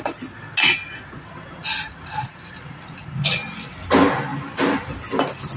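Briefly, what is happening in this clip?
Steel spoon clinking and scraping against a stainless-steel pot of milk as it is stirred, with a few sharp clinks among quieter scrapes.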